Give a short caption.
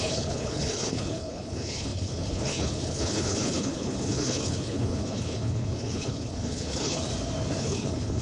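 Double-stack intermodal container freight train rolling steadily past on the adjacent track: a continuous rumble of the cars with a regular clickety-clack of wheels over the rail joints.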